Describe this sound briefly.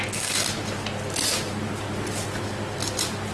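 A sheet of printer paper being folded, creased and torn apart along its folds by hand.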